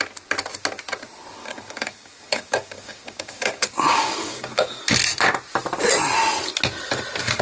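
A small screwdriver prying at the plastic latches of an Aurora AU-347 coffee grinder's housing: scattered clicks, taps and metal-on-plastic scraping, busiest in the second half as the grinder is handled and turned over.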